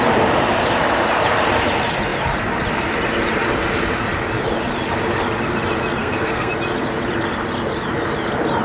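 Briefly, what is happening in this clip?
Boeing 777-200ER on final approach.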